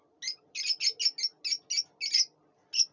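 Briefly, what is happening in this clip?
Lutino lovebirds calling with short, sharp, high-pitched chirps.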